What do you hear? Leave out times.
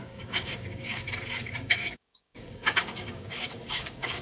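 Ratchet wrench clicking in quick back-and-forth strokes as it snugs down differential bearing cap bolts.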